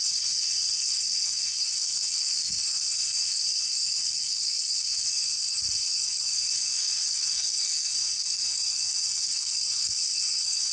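Cicadas singing close by: a steady, high-pitched buzzing drone without a break.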